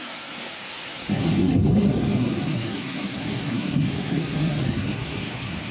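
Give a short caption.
Thunder.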